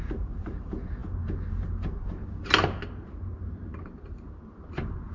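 Light, irregular clicks and knocks of hand work on a diesel engine, with one louder sharp clank a little under three seconds in, over a steady low rumble.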